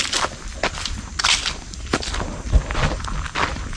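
Footsteps of a person walking on a dirt path covered in dry leaves, a crisp crunch roughly twice a second.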